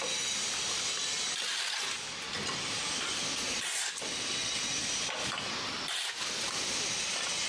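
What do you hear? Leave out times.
A steel shovel scraping and pushing damp concrete mix across the mould box of a concrete hollow-block machine, a steady gritty scraping broken by frequent clinks and short pauses between strokes.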